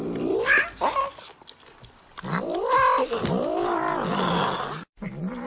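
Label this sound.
cat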